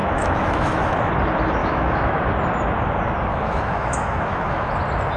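Steady outdoor background rumble with a few faint, short, high bird chirps scattered through it, and a brief knock at the very end.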